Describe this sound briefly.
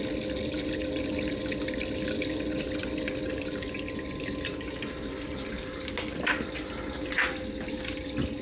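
Water running and splashing through a gold-recovery rig, a clear gold cup concentrator column and a small sluice spilling into a bucket, over a steady hum.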